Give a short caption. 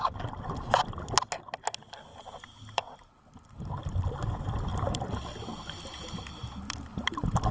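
Scuba diver breathing through a regulator underwater: a hissing inhale.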